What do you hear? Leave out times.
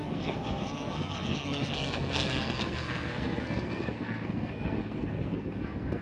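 Diesel-hauled passenger train on the move: a steady running rumble with frequent clicks and clatter.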